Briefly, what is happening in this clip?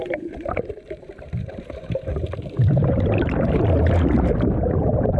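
A scuba diver breathing through a regulator underwater.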